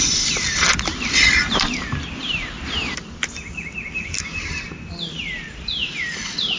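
A spinning rod being cast with a short swish at the start, followed by a few sharp clicks as the reel is worked. Birds call in the background with a run of short falling whistles through most of the clip.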